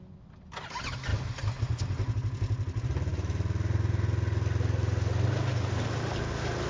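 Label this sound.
UTV engine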